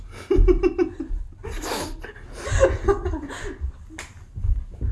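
Women laughing in short, breathy bursts, with a few low thumps as someone clambers in over the sofa.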